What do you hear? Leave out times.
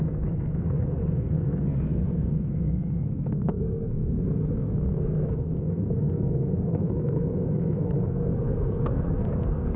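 Wind buffeting the microphone of a GoPro carried on a road bike during a fast mountain descent: a loud, steady low rumble.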